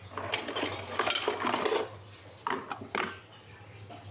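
Plastic basins, a plate and a metal spoon clattering and clinking as dishes are handled and stacked: a run of knocks through the first two seconds, then two sharper clinks around three seconds in.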